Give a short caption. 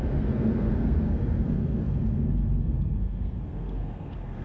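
Steady road noise during a bicycle ride.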